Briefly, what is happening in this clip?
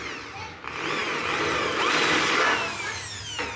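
Electric drill boring holes through the overlapped sheet-metal joint of a pre-painted box-gutter corner, in two drilling runs.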